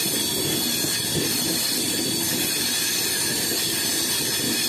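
Vaishali Superfast Express passenger train running at speed: steady, loud rolling noise of the coach wheels on the track, with a thin, steady high-pitched whine over it.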